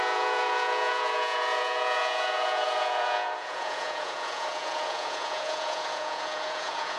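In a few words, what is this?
train horn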